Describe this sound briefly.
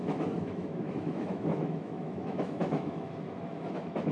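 Running sound heard inside the motor car of a JR Kyushu 303 series electric train with a Hitachi VVVF inverter: steady rolling noise and traction hum with repeated clicks of the wheels over rail joints.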